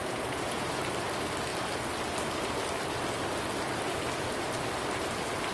桃米里水上巷3-3號, 埔里鎮 - heavy rain
heavy rain
Zoom H2n MS+ XY